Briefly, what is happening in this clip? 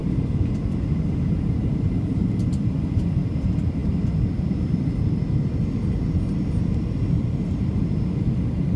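Steady cabin noise of a Boeing 737-800 in flight, heard from a seat over the wing: a low, even rumble of airflow and its CFM56 turbofan engines, with a faint steady high whine above it.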